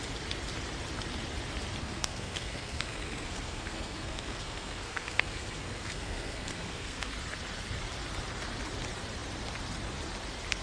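Steady rain falling, with single drops ticking sharply here and there; the loudest drop hits come about five and a half seconds in and again near the end.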